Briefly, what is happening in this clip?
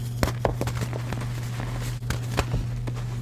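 Hands squeezing and crumbling purple-dyed reformed gym chalk blocks into powder: a continuous run of crisp crunches and crackles, over a steady low hum.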